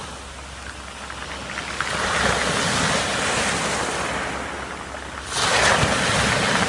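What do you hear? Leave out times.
Sea waves breaking and washing up over a pebble beach.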